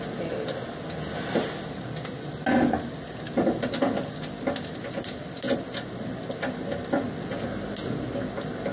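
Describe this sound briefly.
Utensil stirring and scraping food in a non-stick frying pan, with irregular clicks and clinks of metal on the pan over a low frying sizzle.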